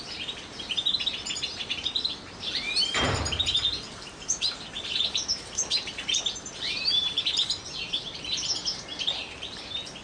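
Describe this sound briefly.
A flock of caged European goldfinches twittering and chirping continuously, many calls overlapping.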